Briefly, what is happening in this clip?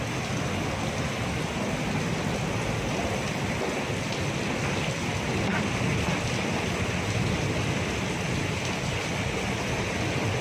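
Heavy rain pouring steadily onto a concrete courtyard and surrounding walls.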